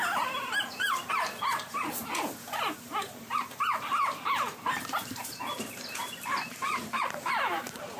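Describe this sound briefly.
Several Pekingese puppies whimpering.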